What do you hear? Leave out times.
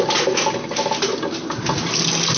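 Kitchen tap running into a stainless steel sink.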